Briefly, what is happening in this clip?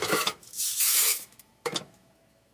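Water running from a tap into a sink, turned on and off several times.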